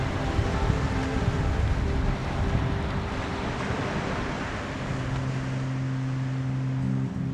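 Surf breaking and washing up on a beach: a steady rushing noise that eases a little in the second half.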